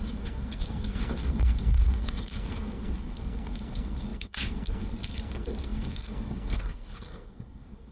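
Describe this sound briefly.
Handling noise from a Swiss Army knife: irregular light metallic clicks and short scrapes over a low rumble.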